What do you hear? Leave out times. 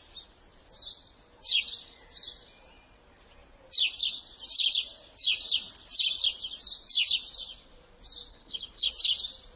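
House sparrow chirping: quick runs of short, high cheeps.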